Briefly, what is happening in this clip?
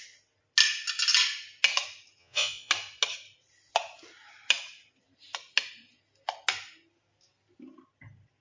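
A metal spoon stirring a wet chopped dip in a ceramic bowl, scraping and clinking against the bowl in short, irregular strokes.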